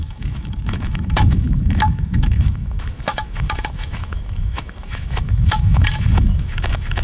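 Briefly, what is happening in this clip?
Footsteps of a person in sandals walking on a stony dirt road: sharp crunching steps at an uneven pace, over a low steady rumble.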